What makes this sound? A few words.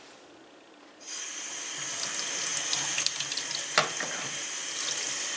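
kitchen faucet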